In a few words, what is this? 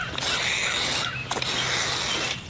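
spray paint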